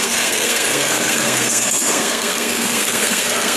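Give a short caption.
Model locomotive's small electric motor and wheels running along the track: a steady whirring rattle.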